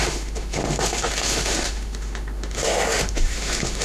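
Parcel packaging being opened by hand: tape and wrapping crinkling and tearing in irregular short rustles as it is pulled off a small box.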